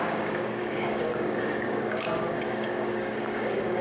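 Steady hum and rushing noise of kitchen equipment running, with a sharp metal clink about a third of half a second in, a lighter one midway and another near the end as steel bowls are handled; liquid is poured from a steel bowl into a small bowl near the end.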